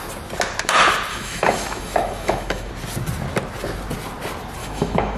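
Hard plastic battery compartment cover being fitted and pressed into place: a series of irregular plastic clicks and knocks, with a brief scrape about a second in.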